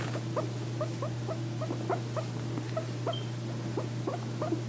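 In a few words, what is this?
guinea pig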